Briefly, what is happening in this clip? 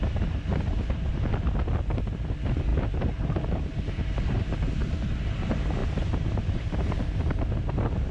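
Heavy wind buffeting on the microphone over the steady drone of a Mariner outboard motor running at cruising speed, with the rush of water from the hull and wake.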